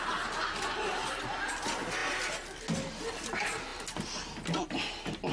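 Studio audience laughing, loudest at the start and easing off after about a second, with a few sharp knocks in the second half, the loudest about two and a half seconds in.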